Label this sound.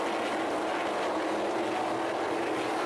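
race car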